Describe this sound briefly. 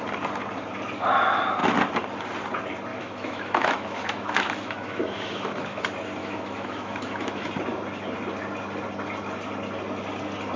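Packaging being handled.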